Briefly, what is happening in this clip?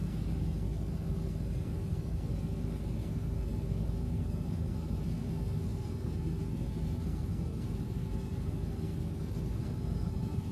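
Robinson R66 helicopter in cruise flight, heard from inside the cabin: the steady drone of the rotors and Rolls-Royce RR300 turbine engine. A few constant tones sit over a low rumble.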